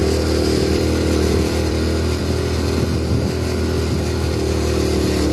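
Honda CD 70 motorcycle's small single-cylinder engine running at a steady pace while riding, with wind noise over the microphone.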